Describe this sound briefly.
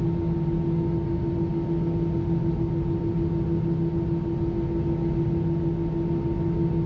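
Steady cabin drone inside an Airbus A320 on the ground, its engines at idle, with a constant low two-tone hum.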